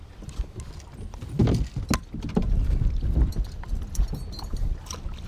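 Wind buffeting the microphone over choppy water on a small fishing boat, with a few sharp knocks and splashes, the loudest about one and a half seconds in.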